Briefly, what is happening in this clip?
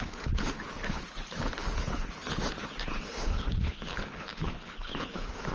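Footsteps of a hiker walking at a steady pace on a dirt forest trail: boots thudding and scuffing on the soil.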